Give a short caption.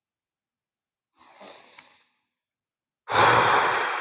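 A man's breathing during a seated breathing exercise.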